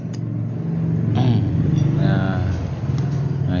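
A motor vehicle's engine humming low and steady, growing louder about a second in and easing off near the end.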